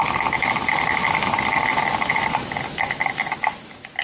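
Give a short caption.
Espresso shot pouring from a La Marzocco Linea Mini's bottomless portafilter into a cup, a crackly, fizzy trickle and spatter.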